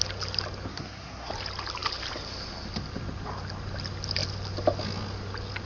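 Canoe paddling on calm water: soft paddle dips and drips with scattered light clicks and knocks, over a steady low hum.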